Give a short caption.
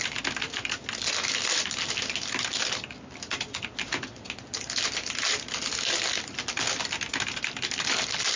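Foil trading-card pack wrappers and packaging crinkling and tearing as they are handled and ripped open, in irregular rustling spurts.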